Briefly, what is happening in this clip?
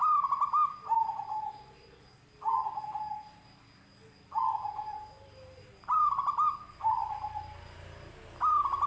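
Caged yellow-vented bulbul calling: about a dozen short falling notes, many in quick pairs.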